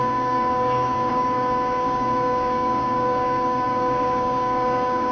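Stepper motors of a home-built CNC hot-wire foam cutter driving the wire at a constant rate during a cut: a steady whine of several held notes over a fainter low hum.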